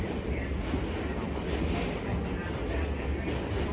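Inside an R68 New York City subway car running along the track: a steady rumble of wheels on rail.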